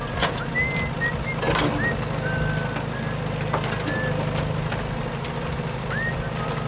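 A steady low hum with a dozen short, high whistled chirps over it, some sliding upward and some held briefly, and a few sharp clicks.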